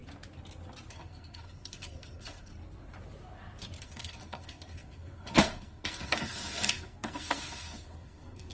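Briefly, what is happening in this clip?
Irregular plastic clicks and knocks as the housing and internal parts of an HP LaserJet M26a laser printer are handled and taken apart.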